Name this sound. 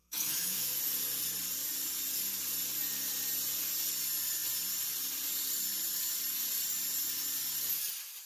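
machine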